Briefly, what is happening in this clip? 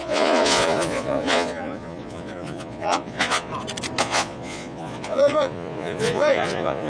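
Men's voices calling out and talking in the field, broken by several sharp cracks.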